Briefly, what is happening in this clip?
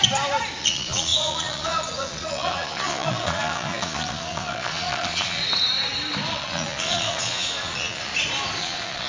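Basketball game on a hardwood gym floor: the ball dribbled and bouncing, with indistinct shouts and calls from players and the sideline, echoing in a large gym.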